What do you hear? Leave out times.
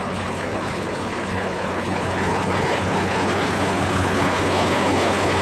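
Case IH Puma tractor's diesel engine pulling hard under load while ploughing with a multi-furrow Kverneland plough.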